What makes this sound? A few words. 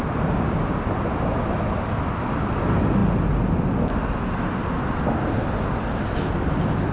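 ambient noise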